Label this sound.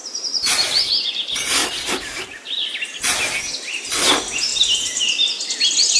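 trowel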